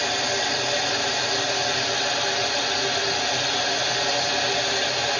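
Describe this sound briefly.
Toilet tank refilling through its fill valve.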